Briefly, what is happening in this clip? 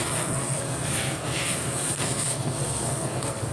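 Disinfectant being sprayed onto a tabletop.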